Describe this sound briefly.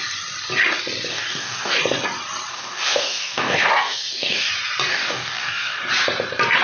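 A metal spatula scraping and stirring in a metal wok, with irregular clinks and scrapes over a steady sizzle, as beef-skin kikil and bitter melon are stir-fried.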